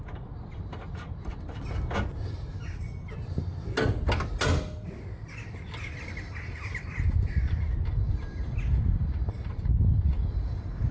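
Small metal clicks and knocks from a lower control arm and ball joint being worked into place on a van's front suspension, with two sharp clanks about half a second apart a third of the way through. Birds cawing in the background.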